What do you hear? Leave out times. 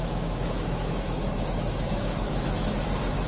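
National wheat thresher running steadily at full work, with the steady drone of the tractor engine beside it, loud and unbroken.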